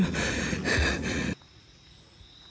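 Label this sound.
insects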